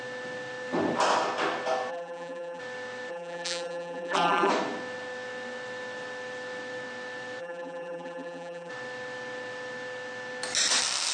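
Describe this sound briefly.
MIG welder arc welding sheet-metal body panel: a few short bursts of crackle.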